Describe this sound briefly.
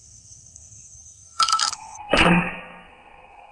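Bamboo slingshot pistol shots.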